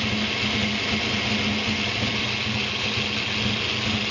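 Engine idling steadily at about 1,000 rpm, heard close by, with a constant low hum and a steady hiss. The engine is mid-way through ignition-timing setup, with its timing still about 5 degrees off.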